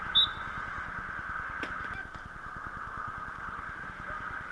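A short, loud blast of a field hockey umpire's whistle about half a second in, over a steady hiss of pitch-side ambience, with a single sharp click a little under two seconds in.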